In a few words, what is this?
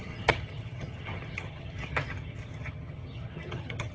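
food handling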